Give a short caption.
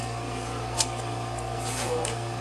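A steady low electrical hum with several tones, with a few soft clicks and faint, indistinct voices.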